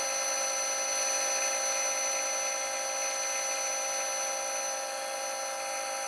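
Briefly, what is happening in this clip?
Metal lathe running a boring cut in hard steel: a faint, thin, steady whine of several constant pitches that never changes, with no rumble or chatter in it.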